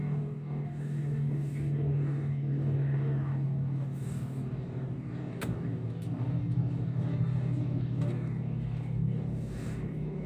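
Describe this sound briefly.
A steady low droning hum of several held tones.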